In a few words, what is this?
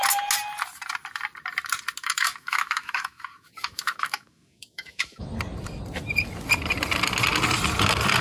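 toy car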